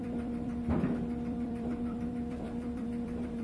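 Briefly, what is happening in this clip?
Ferry's engines running with a steady drone: a low hum with a couple of higher overtones over a rumble. Three sharp knocks cut through it.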